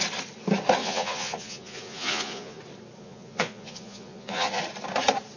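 Raw collard green leaves rustling and crinkling as they are pushed down into a metal pot, in several short bursts, with a single sharp click about three seconds in.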